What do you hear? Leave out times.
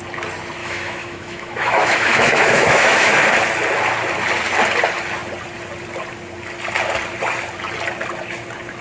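Pool water splashing.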